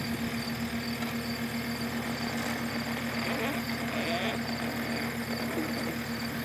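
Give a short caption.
Skid-steer loader's engine running at a steady speed while its forks are raised.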